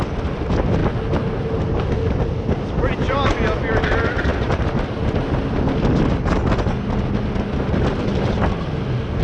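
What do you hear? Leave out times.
Jet boat's 6.2-litre V8 running steadily under way, a constant engine drone with a faint steady hum. Wind buffets the bow-mounted microphone and water rushes past the hull.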